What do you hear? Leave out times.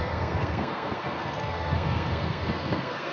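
Airbus jet airliner's turbofan engines running at low power as it taxis: a steady rushing noise with a low rumble and a faint high whine.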